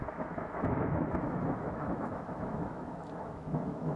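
Thunder from a nearby lightning strike, rumbling loudly and swelling about a second in, with rain falling.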